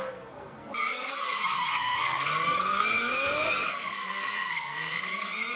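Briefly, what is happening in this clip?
Car tyres squealing in a sustained high screech as cars drift, over engines revving up and down.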